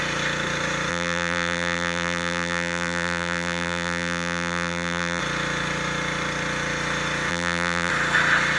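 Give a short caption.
High-pressure washer running: a steady pump hum under the hiss of its water jet on bluestone.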